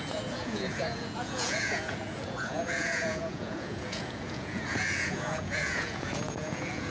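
Crows cawing, about five short harsh calls a second or two apart, over faint background voices. A few sharp knocks of a knife on the wooden chopping block are heard as well.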